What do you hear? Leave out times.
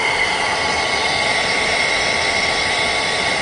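Small handheld hair dryer running steadily with a constant whine, blowing to dry lace base protector sprayed on the skin along the hairline.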